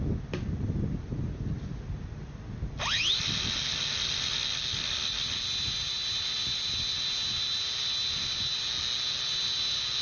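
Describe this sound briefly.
Die grinder running with a steady whine as its burr grinds the inside of a steel pipe end, the pitch shifting slightly as it bites.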